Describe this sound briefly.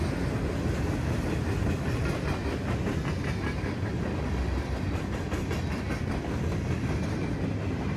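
A freight train's cars (boxcars, gondolas and centerbeam flatcars) rolling past: a steady rumble of steel wheels on rail with clickety-clack over the rail joints.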